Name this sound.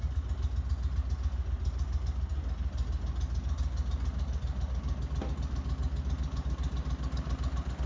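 engine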